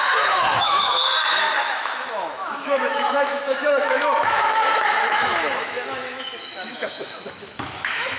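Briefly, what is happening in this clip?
Basketball game in a sports hall: spectators shouting and chanting, with the ball bouncing on the court.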